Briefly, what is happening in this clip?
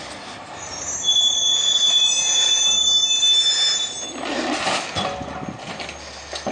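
Peterbilt 348 natural-gas rear-loader garbage truck running.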